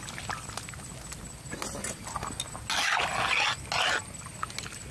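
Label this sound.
cleaver chopping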